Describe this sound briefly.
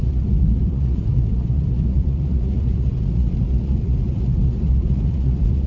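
Car driving, heard from inside the cabin: a steady, loud low rumble of road and engine noise.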